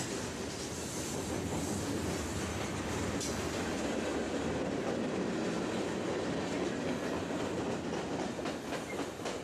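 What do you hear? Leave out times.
CSX freight train led by GE C40-8 and C40-8W diesel locomotives.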